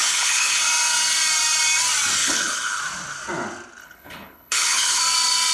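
Protocol Skyline G-Series coaxial RC helicopter's electric motors and rotors running with a steady high whine. About two and a half seconds in the whine sinks and nearly dies away, then about a second later it cuts back in suddenly at full pitch as the helicopter lifts into a hover.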